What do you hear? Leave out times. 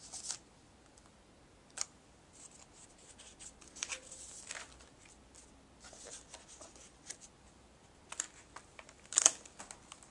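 Paper pages of a spiral-bound sketchbook being handled, turned and lifted.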